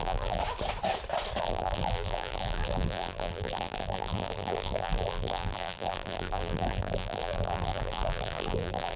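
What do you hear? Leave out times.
Hoofbeats of several horses moving along a wet, muddy track, a continuous run of dull hoof strikes.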